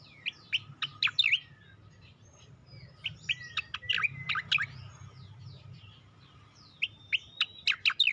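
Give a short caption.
Striated grassbird (cica koreng) singing.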